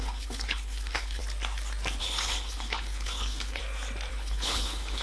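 Boxer dog licking yoghurt off a person's hand: wet slurping and lip-smacking, an irregular string of short smacks and clicks from the tongue and jowls.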